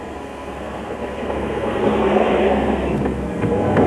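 3½-inch-gauge model electric tram running along its track toward the listener, its rumble on the rails growing steadily louder as it comes in.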